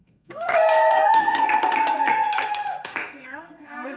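Several voices cheering together in long, drawn-out calls while hands clap, starting suddenly about half a second in and dying away after about three seconds.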